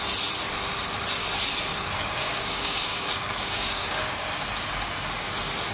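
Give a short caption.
Wood lathe running with a hand chisel cutting into a spinning wooden spindle: a steady motor hum under a rough scraping hiss from the cut.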